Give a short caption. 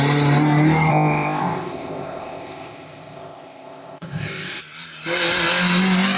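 Rally car engine revving hard at full throttle, its pitch climbing as it accelerates.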